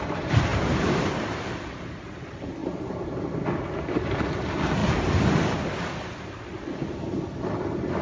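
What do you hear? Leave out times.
Small ocean waves breaking and washing up a coarse sand and pebble beach.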